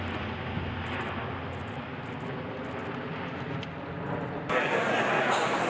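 Steady drone of C-130J four-engine turboprop aircraft overhead, cut off suddenly near the end by the louder chatter of many voices in a large room.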